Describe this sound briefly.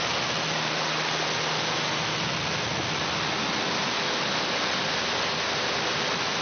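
Light airplane's engine and propeller running steadily, heard from inside the cabin with the rush of wind: a loud, even hiss over a low hum.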